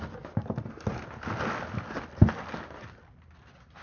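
Cardboard box being opened by hand: flaps pulled apart with irregular rustling and small knocks, a longer scraping rustle about a second in, and a dull thump about two seconds in, after which it goes quiet.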